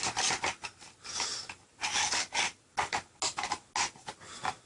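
Irregular light clicks and clatter of hard blaster parts being handled during assembly, with the sharpest click about four seconds in.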